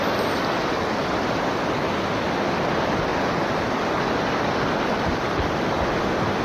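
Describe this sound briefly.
River water rushing around a kayak: a steady hiss of moving water.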